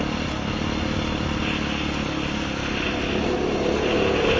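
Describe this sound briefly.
Yamaha sport quad bike's engine running while riding.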